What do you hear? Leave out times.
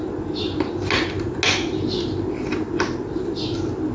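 Hard plastic toy car and its loose wheel being handled, giving irregular sharp clacks and taps as the pieces knock together and against the tiled floor.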